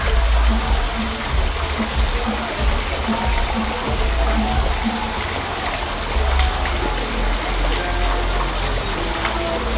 Gáldar, Gran Canaria, at the fountain